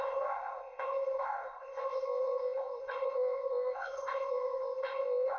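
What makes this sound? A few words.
dog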